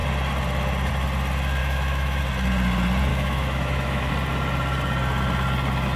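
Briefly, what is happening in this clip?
Heavy diesel engine of earthmoving machinery running steadily near idle.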